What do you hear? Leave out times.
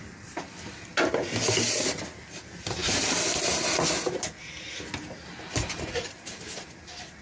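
Handling noise.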